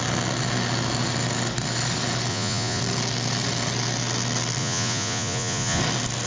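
MIG wire-feed welder laying a continuous bead on thick steel plate, a steady arc noise over a low hum that starts abruptly.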